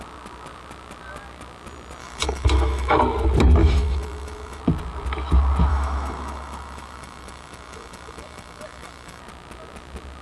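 Bicycle freewheel ticking slowly and evenly, about three to four ticks a second. Between about two and three and a half seconds in comes a burst of clattering knocks and rattles over a low rumble.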